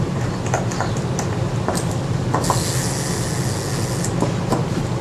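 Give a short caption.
Small, irregular metal clicks and taps of a fine tool and parts inside a Synchro-Compur leaf shutter as the self-timer mechanism is seated.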